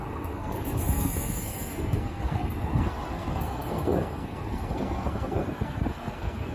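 A Northern Class 155 diesel multiple unit moving past along the platform: a steady rumble of its underfloor diesel engines and its wheels on the rails, with a louder spell about a second in and a brief loud clatter just under four seconds in.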